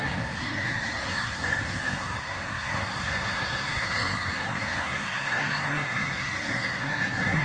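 John Deere rubber-tracked tractor's diesel engine running steadily under load as it pulls a seed drill, a low drone with a high whine on top. The drone grows louder near the end.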